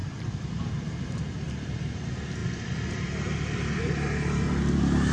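A motor engine droning steadily, growing louder near the end.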